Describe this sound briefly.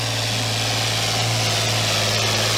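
John Deere farm tractor's diesel engine working hard under load as it drags a weight-transfer sled in a tractor pull. A steady drone with a high whine above it, growing slowly louder as the pull goes on.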